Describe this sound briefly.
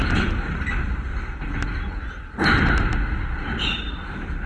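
Wind buffeting an outdoor camera microphone, a steady low rumble broken by several sudden thumps and gusts.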